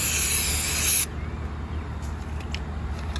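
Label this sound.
spray paint can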